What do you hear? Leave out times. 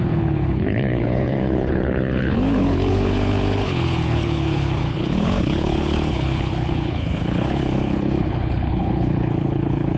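Onboard sound of a 450-class race quad's single-cylinder four-stroke engine, revving hard and dropping off again and again as it accelerates, shifts and slows around a motocross track.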